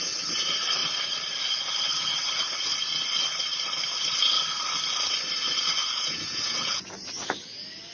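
Belt sander running with a workpiece held flat against the abrasive belt: a steady grinding hiss. About seven seconds in it cuts to a small rotary tool with a sanding drum whirring, its pitch rising briefly and then holding.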